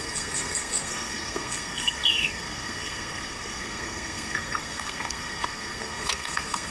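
Wild birds calling in woodland: a quick run of thin, high chirps near the start and again near the end, and a short falling note about one and a half seconds in. A cluster of sharp clicks just after six seconds is the loudest sound.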